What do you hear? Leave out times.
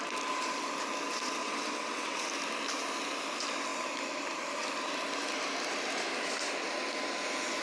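Forge air blower running steadily, a whir with a constant high whine, forcing air into the burning coal fire.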